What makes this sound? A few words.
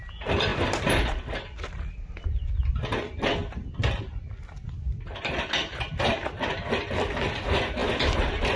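engine crane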